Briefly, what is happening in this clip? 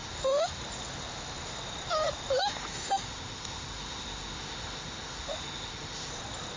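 Puppies whining and yelping.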